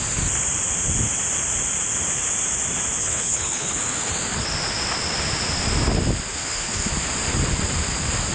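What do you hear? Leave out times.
Waterfall close by: a loud, steady rush of falling water and spray.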